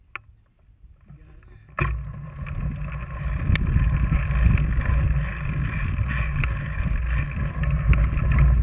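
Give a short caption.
A fat bike's knobby tyres rolling over a packed snow trail, heard as a loud, steady rumble through a camera mounted on the bike.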